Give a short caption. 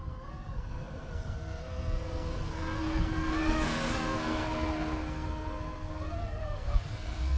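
YUXIANG F09-S RC scale helicopter in flight.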